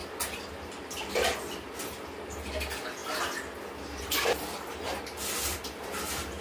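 Hand-eating of wet dal and rice from steel plates: soft squelching of food and scattered small clicks, with two louder sharp knocks about one and a half seconds in and about four and a half seconds in.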